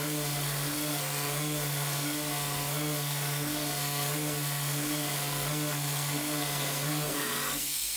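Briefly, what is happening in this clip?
Brother TC-S2C machining center helically milling SUS304 stainless steel with a Hitachi ASRM2020R-3 cutter in a BT30 holder.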